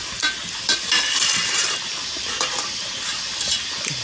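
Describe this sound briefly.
Metal spoon scraping and clinking against a stainless steel pot as food is dished out, with scattered sharp clinks of dishes.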